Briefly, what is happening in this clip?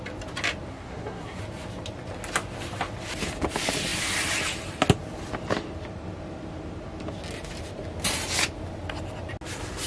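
Handling of a vinyl LP: the cardboard jacket and paper inner sleeve scraping, rubbing and rustling, with light knocks, as the record is taken down and its inner sleeve slid out.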